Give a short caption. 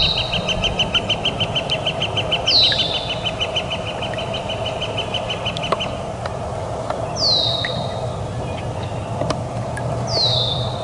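Birds calling.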